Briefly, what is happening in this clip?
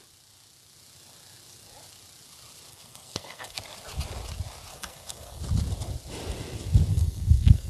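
Horse's hoofbeats on soft turf and dirt as a ridden horse moves past.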